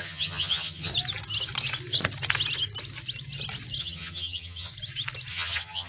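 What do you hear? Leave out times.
A group of baby chicks peeping continuously, many short high cheeps overlapping, over a steady low hum.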